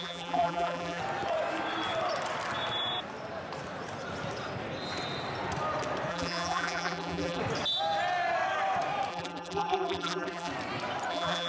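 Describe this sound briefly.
Busy volleyball hall din: many voices of players and spectators from several courts, with volleyballs being hit and bouncing and short high sneaker squeaks on the courts, all echoing in a large hall.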